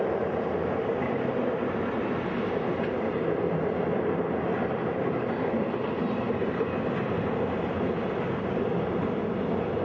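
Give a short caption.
Freight train of container wagons crossing a steel girder railway bridge.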